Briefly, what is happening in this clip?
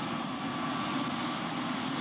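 Helicopter running on the ground with its main rotor turning: a steady engine and rotor noise that keeps an even level throughout.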